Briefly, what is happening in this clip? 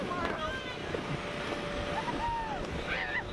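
Teenagers' voices and laughter over a steady low rumble, with a faint steady hum throughout.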